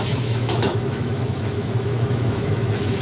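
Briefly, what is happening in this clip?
Noodles and prawns stir-frying in a hot wok: a steady sizzle, with the repeated scrape and click of the spatula against the wok over a constant low hum.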